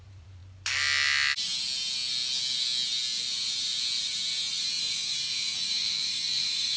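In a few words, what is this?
hair clipper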